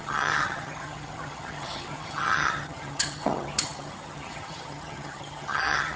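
A crow cawing three times, a couple of seconds apart. A few sharp clicks come near the middle, from a plastic garden-hose spray gun being handled.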